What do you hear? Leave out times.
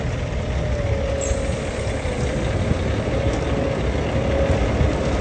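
Diesel ready-mix concrete truck approaching, its engine running and getting steadily louder as it comes closer, with a steady whine under the rumble.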